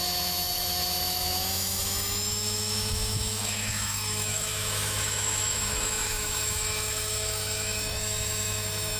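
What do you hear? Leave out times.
Electric KDS 450 Pro flybarless RC helicopter spooling up.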